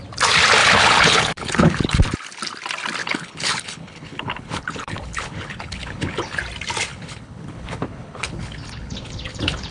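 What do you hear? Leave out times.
Water poured into a plastic basin of cabbage and lettuce leaves.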